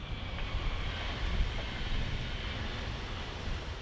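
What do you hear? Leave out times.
Electric multiple-unit passenger train passing at speed.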